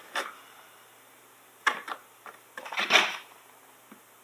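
Scattered short rustles and taps of a hard plastic RC truck body and a wet vinyl decal being handled, pressed and repositioned by hand, a few brief bursts with the longest about two and a half seconds in.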